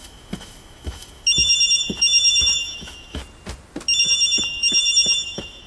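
A telephone ringing, two rings of about a second and a half each with a pause between, heard quietly across the room. Under it, soft even footsteps, about two a second.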